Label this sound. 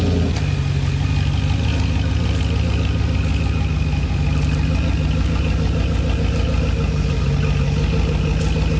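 car engine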